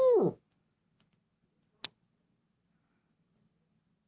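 A young female Eurasian eagle-owl ends a greeting call, the kind she makes on meeting her owner after an absence. The call rises and then drops steeply in pitch, cutting off about half a second in. A single sharp click comes about two seconds in.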